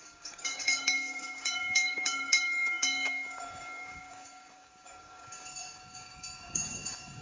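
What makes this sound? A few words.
cowbell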